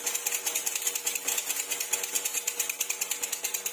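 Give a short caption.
Bamboo siam si fortune-stick cylinders shaken hard and fast.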